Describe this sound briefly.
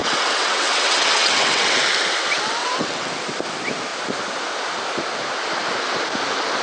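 Small waves washing up on a sandy beach in a steady hiss of surf.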